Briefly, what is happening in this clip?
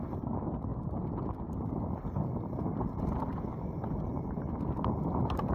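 YT Capra enduro mountain bike descending a dirt trail at speed: a steady rush of tyre and air noise on the microphone, broken by frequent knocks and rattles from the bike over bumps.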